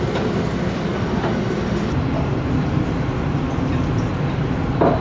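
Butter and turkey pan juices sizzling steadily in an electric skillet as the seared turkey-breast pieces are spooned out. A short knock near the end.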